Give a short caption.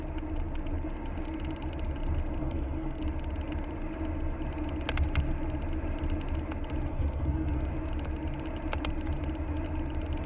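Car driving at road speed, heard from inside the cabin: a steady low drone of engine and tyre noise, with a few sharp clicks scattered through it.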